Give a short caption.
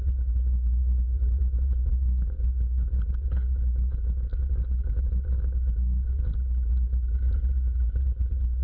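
Mountain bike riding fast over a dirt and gravel track, heard through a handlebar-mounted GoPro: a loud, steady low rumble from the tyres and from the bike shaking the camera mount, with scattered clicks and rattles over bumps.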